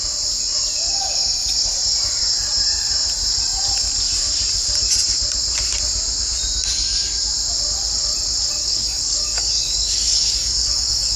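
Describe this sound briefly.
A steady, high-pitched insect drone throughout.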